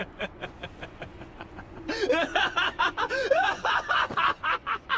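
A male anime voice performing a villain's maniacal laugh. It opens with quick, breathy chuckles, about four a second, then breaks about two seconds in into loud cackling whose pitch swoops up and down.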